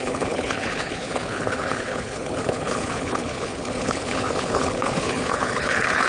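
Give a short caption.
Veteran Sherman S electric unicycle riding over a rough dirt-and-grass trail.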